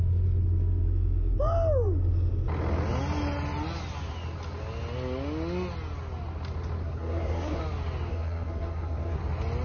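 A heavy machine's engine droning steadily inside its cab, then, after a cut, a chainsaw revving up and down again and again over a low engine hum.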